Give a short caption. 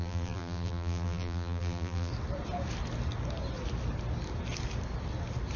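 Pipe cutter being turned round and round the steel can of an 18650 lithium-ion cell, its wheel scoring the casing with faint scratchy clicks, over a steady low background rumble.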